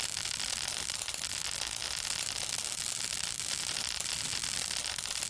Sound effects > Natural elements and explosions
custom zapping continuous electricity arcing sounds 10022025
continuous electricity zapping spark sounds inspired by tmnt 2012 and randy cunningham 9th grade ninja. can be used for robots already been stabbed or decapitated.
arc, cracking, electrical, electricity, heat, hot, ion, power, sci-fi, sizzle, sparkling, TMNT, welder, zapping